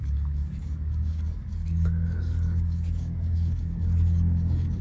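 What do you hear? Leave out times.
A 1.9 mm crochet hook working white yarn through stitches: soft, repeated scratching and rubbing of yarn and hook, over a low steady rumble.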